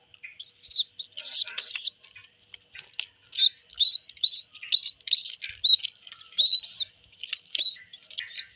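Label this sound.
baby pigeon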